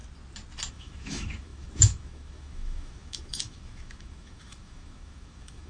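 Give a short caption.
Scattered light clicks and taps from small steel packing shims being handled around a lathe's four-way tool post.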